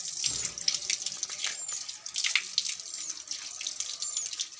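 Water running from an outdoor tap and splashing irregularly onto a dog being bathed and the concrete beneath it.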